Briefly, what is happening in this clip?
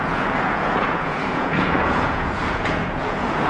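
Steady, loud rushing noise of an ice hockey game in a rink, with no distinct single event standing out.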